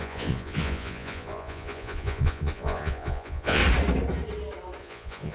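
Large white livestock guardian dog panting with her mouth open, in short uneven breaths, with low thuds; one loud, sharp burst comes just before three and a half seconds in, then it fades.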